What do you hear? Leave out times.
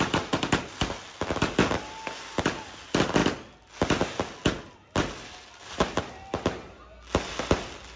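Dragon Fireworks 'Crown of Ages' 82-shot fireworks cake firing in rapid succession.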